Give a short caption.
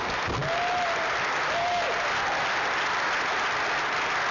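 Audience applauding steadily in a large hall.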